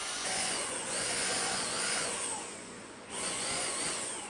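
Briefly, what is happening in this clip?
Handheld electric paint sprayer spraying wood finish.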